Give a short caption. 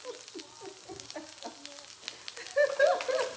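Butter sizzling and crackling in a hot skillet.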